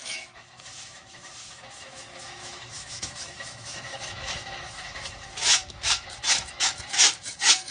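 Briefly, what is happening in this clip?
Small steel trowel scraping along fresh, half-set cement render, cutting the joint lines between imitation stone blocks, with a paintbrush swept over the surface. The scraping comes in quick strokes.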